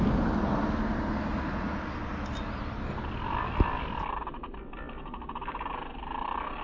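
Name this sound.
wind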